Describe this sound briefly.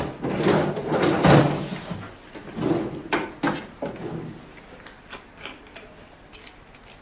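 Desk drawer pulled open and rummaged through.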